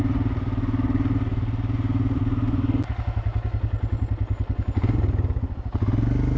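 Royal Enfield Himalayan's single-cylinder engine running steadily while riding. About two and a half seconds in, the revs drop and it turns into a slower, pulsing beat. It picks up briefly twice and eases off again near the end.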